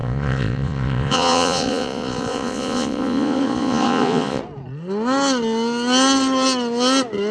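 A snow bike's engine runs at a steady pitch, then after about a second a snowmobile engine takes over at high revs as it churns through deep powder. Near the five-second mark the revs drop briefly, then surge up and down.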